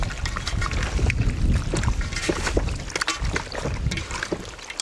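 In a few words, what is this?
meat marinating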